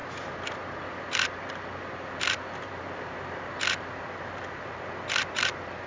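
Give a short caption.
Camera shutters clicking, about fifteen single shots and quick pairs at irregular intervals, over a steady background drone.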